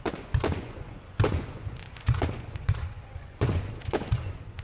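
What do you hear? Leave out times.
Aerial fireworks shells bursting in quick succession.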